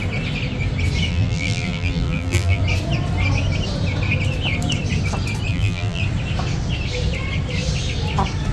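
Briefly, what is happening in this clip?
Shamo Aseel chickens clucking over their feed.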